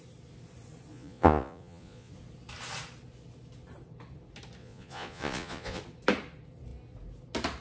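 Kitchen clatter of things being handled and set down: a sharp knock about one and a half seconds in, the loudest sound, then a short swish and a few scattered clicks and knocks.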